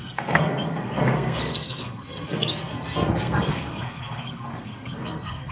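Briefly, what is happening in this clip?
Caged songbirds chirping and calling, with several short, sharp rising notes standing out at intervals over a steady low hum.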